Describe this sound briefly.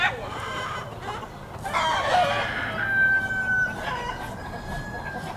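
Chickens clucking and a rooster crowing.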